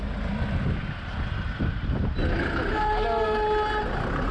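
Street ambience of a town: traffic and a steady low rumble of wind on the microphone. A held, slightly wavering tone at several pitches sounds from about two and a half to three and a half seconds in.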